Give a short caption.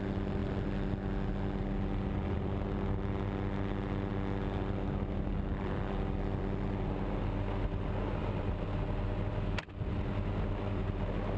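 Helicopter engine and rotor drone, steady throughout.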